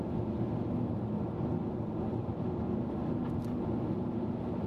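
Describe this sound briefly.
Steady low rumble of a car's engine, tyres and road noise heard from inside the cabin while driving.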